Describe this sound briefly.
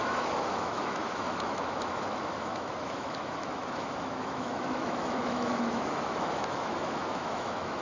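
Wind rushing over the microphone above a steady harbour background noise, with a faint low hum that fades in and out.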